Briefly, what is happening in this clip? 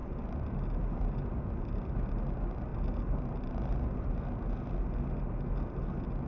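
A car driving steadily on a paved road, heard from inside the cabin: a low, even rumble of tyres and engine.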